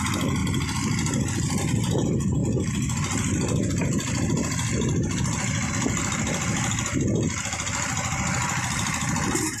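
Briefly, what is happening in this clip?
A fishing boat's engine running steadily, a constant even drone.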